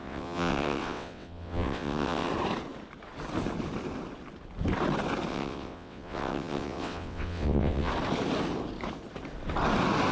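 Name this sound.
skis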